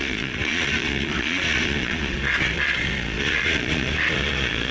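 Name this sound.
dirt bike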